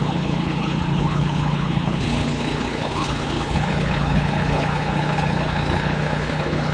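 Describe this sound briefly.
Steady drone of an engine running.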